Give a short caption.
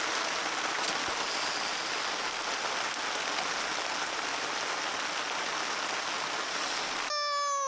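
Steady rain falling.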